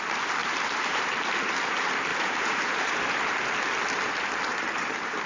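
Audience applauding steadily, dying down near the end.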